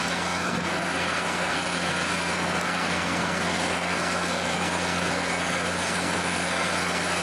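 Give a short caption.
Heavy Kenworth C508 prime mover's diesel engine hauling an oversize load, droning steadily and growing louder as it approaches. Tyres hiss on the wet road.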